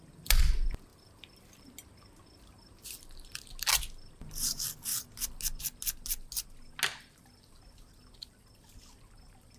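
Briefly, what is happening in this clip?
Small hand tools working on a badly corroded die-cast toy tractor: many small clicks, taps and picking noises of pliers and tweezers against the metal and the crusty corrosion.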